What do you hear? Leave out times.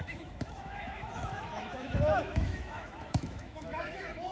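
Players calling out to each other during five-a-side football, with occasional sharp thuds of the ball being kicked.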